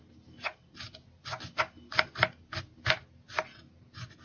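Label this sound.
frying food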